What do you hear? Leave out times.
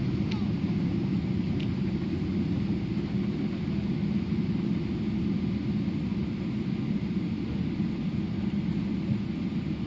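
Steady low rumble inside a jet airliner's cabin as it rolls along the ground after landing.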